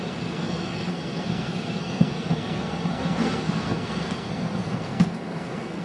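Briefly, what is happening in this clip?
Loud, continuous rumbling mechanical noise with occasional faint clicks and knocks. It is the soundtrack of a projected video work, heard through the room's speakers.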